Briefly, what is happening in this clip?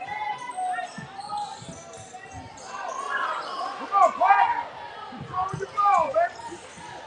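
Basketball game sounds in a gymnasium: the ball bouncing and dribbling on the hardwood court and sneakers squeaking.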